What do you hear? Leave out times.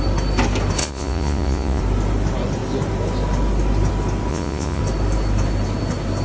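Coolant purification unit running.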